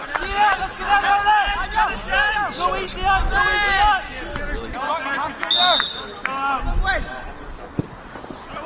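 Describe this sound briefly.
Football players shouting and calling to each other across the pitch, several voices overlapping.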